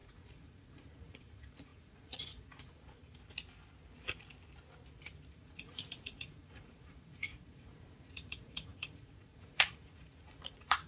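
Scattered sharp small metallic clicks and taps, with a quick run of about five near the middle and more clusters toward the end: a temporary clamp being fitted around a clock movement's mainspring by hand.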